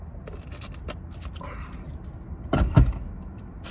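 Handling noises inside a car: a few small clicks and a loud dull thump about three seconds in, then a short rustle near the end, over a steady low rumble.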